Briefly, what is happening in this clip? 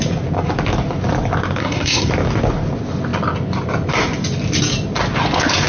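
Hands handling a cardboard trading-card hobby box: plastic shrink wrap crinkling and irregular light taps, clicks and scrapes of the cardboard as the box is unwrapped and its lid opened.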